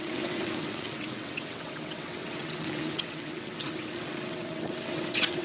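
Water pouring and splashing as fish thrash in the hauled-up set-net bag and are scooped with a dip net, over the steady hum of the boat's engine. A sharper splash comes about five seconds in.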